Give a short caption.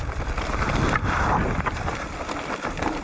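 Mountain bike riding down a rocky dirt trail: tyres rolling and crunching over loose stones and gravel, the bike rattling over the bumps, with loud rushing noise on the microphone.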